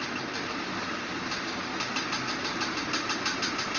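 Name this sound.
machine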